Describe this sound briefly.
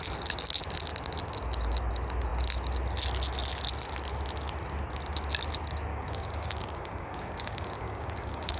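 Fingers rubbing and scratching through hair on the scalp in a head massage: a close, crackly rustling with scattered small clicks.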